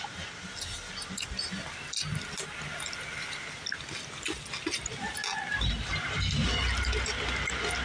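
Someone eating rice and curry by hand: quiet chewing and mouth sounds, with scattered soft clicks as fingers mix food on a steel plate. A low rumble comes in about five and a half seconds in and lasts a second or so.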